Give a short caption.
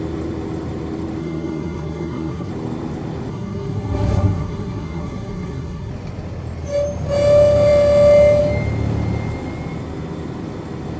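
Interior of a 1999 NovaBus RTS transit bus with a Cummins ISC diesel engine, running with a steady drone.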